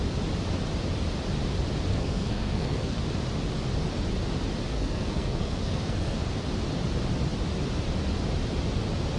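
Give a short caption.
Steady rush of white water from the Little Qualicum River's rapids and waterfall.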